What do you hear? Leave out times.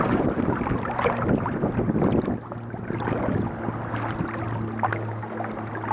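Canoe paddling through river current.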